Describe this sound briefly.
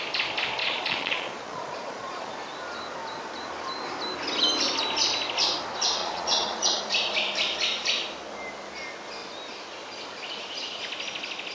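Willie wagtail calling.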